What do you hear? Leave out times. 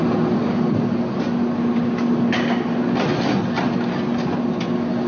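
Cat log-loading excavator at work on a ship's deck: its diesel engine and hydraulics run throughout.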